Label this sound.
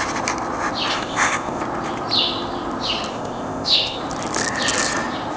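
chirp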